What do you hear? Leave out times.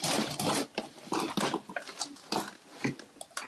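Handling noise: irregular rustling, clicks and knocks of a device being fiddled with close to its microphone.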